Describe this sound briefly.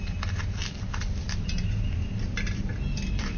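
Knife scraping the seeds and white pith out of a halved green bell pepper over a steel plate: faint, scattered crackling scrapes and light clicks.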